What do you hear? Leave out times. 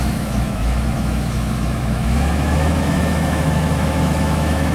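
Massey Ferguson 6465 tractor's diesel engine pulling a plough through a field.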